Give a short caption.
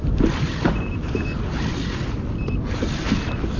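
Sea water sloshing against a fishing kayak's hull in choppy conditions.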